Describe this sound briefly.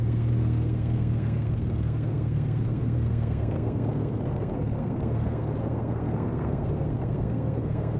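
Flatbed tow truck's engine running steadily to drive the hydraulics that tilt the bed, a constant low hum.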